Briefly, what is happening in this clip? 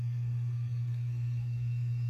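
Steady low electrical hum, a single unchanging tone.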